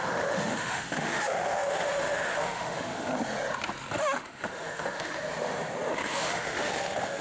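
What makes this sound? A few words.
skateboard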